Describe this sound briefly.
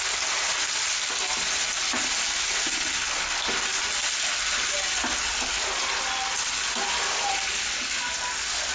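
Sweet and sour sauce cooking in a nonstick frying pan with a steady hiss.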